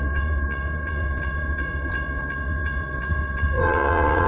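Diesel freight locomotive's air horn sounding a held chord over the low rumble of the approaching train. About four seconds in the horn gets louder as lower notes join in.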